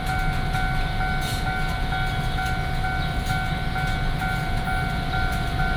In the railway level road, Traffic sound, Train traveling through
31 January, ~14:00